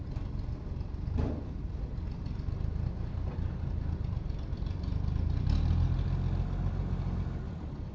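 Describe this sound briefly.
Toyota forklift engine running under load, its speed rising and falling in swells as it lifts and moves a heavy timber slab, with a couple of sharp knocks.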